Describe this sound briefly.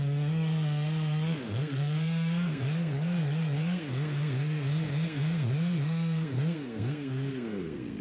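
Stihl MS 382 two-stroke chainsaw running at full throttle as its chain cuts into a thick rain tree trunk.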